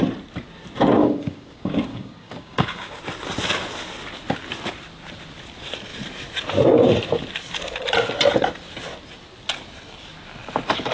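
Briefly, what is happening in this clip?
Irregular kitchen handling sounds: short clinks and knocks of dishes and a knife with rustling between them, while apples are worked by hand.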